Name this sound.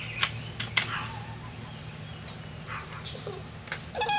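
puppy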